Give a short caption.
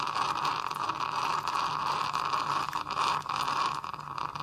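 Vintage Velox electric espresso maker forcing brewed coffee out of its spout into a glass measuring cup: a steady hissing gurgle with crackle and splatter, over a low steady hum.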